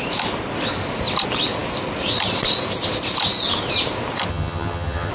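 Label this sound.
birdsong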